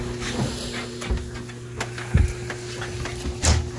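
Footsteps and knocks of someone stepping from a wooden deck into an RV, with low thuds and one sharp knock near the end, over a steady low hum.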